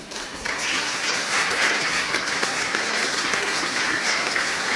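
Audience applauding, the clapping swelling up about half a second in and then holding steady.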